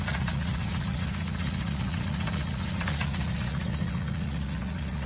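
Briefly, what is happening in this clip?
Ford Focus ST's turbocharged four-cylinder engine idling steadily.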